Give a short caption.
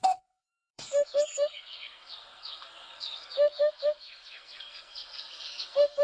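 Birdsong: a chorus of small birds chirping and trilling.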